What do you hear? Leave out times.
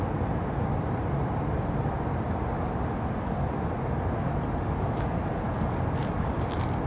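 Steady low rumbling outdoor ambience with no clear single source.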